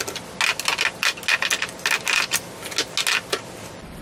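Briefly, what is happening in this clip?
Plastic lip gloss and lip balm tubes clicking and clattering against each other and a clear acrylic drawer organizer as they are handled and moved, in quick, irregular clicks.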